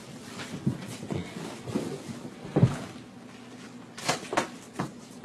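A few faint, scattered taps and scuffs of a chicken's claws stepping on a hard floor, in a quiet room.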